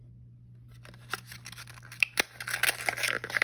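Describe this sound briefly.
Printed paper seal being peeled and torn off a small plastic L.O.L. Surprise blister tray with fingernails.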